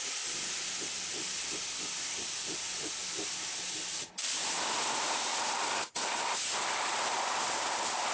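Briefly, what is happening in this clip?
Compressed-air gravity-feed spray gun hissing steadily as it sprays surfacer primer onto body panels. The hiss is broken by several brief gaps.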